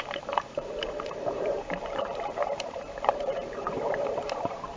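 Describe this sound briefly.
Underwater sound heard through a camera mounted on a speargun during a freedive: a faint, muffled water hiss with scattered small clicks and a few low thumps.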